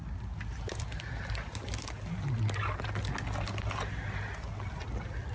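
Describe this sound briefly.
Footsteps and twigs snapping and crackling in woodland undergrowth as someone moves through it, scattered sharp cracks over a steady low hum.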